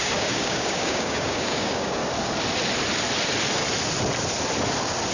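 Steady rush of sea water and wind buffeting the microphone as a small boat moves across the water.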